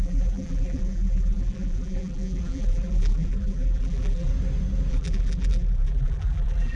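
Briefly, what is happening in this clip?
Ride inside a Schindler Waggon Be 4/6 tram running along the track: a steady low rumble of wheels and running gear.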